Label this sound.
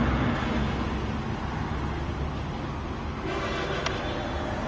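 diesel locomotive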